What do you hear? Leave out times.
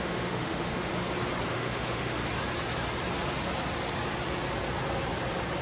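Steady rush of falling and splashing water from an indoor water park's spray features.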